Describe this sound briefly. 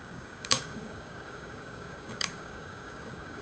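Lock pick working the pin tumblers of a euro-profile cylinder lock under tension: a handful of sharp, scattered metallic clicks.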